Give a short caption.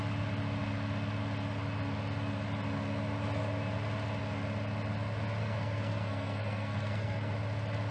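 John Deere 8800i self-propelled forage harvester running steadily under load while chopping grass, a constant deep hum of engine and cutting drum with steady higher tones over it.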